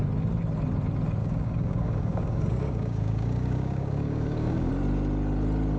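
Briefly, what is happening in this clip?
BMW R1250GS boxer-twin motorcycle engine running under way on a dirt track, its pitch rising and falling with the throttle.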